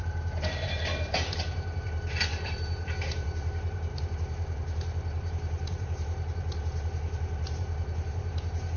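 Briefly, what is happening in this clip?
Diesel locomotive idling while stopped, a steady low engine drone.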